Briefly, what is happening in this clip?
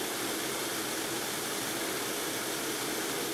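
Multi-blade granite block cutter running, its large diamond-segmented circular saw blades cutting down into a granite block: a loud, steady machine noise with no breaks.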